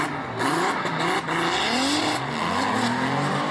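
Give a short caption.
Off-road 4x4 engine revving hard as it pushes through deep mud, its pitch rising and falling again and again, with spectators' voices underneath.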